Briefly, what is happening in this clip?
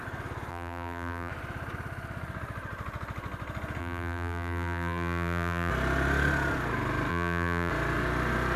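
Motorcycle engine running steadily at low speed.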